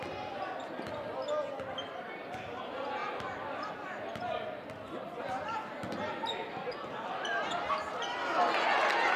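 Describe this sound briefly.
Sounds of a basketball game in a gym: a ball bouncing on the hardwood court, sneakers squeaking, and voices of players and spectators calling out.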